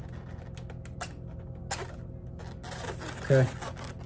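Black marker drawing on an inflated latex balloon: faint scratching with a few light ticks of the tip on the rubber.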